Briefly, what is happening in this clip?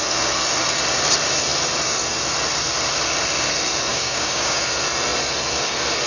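Diesel farm tractors running hard under heavy load as they push and pull a cane-laden trolley that is bogged down in soft soil, a steady continuous engine drone.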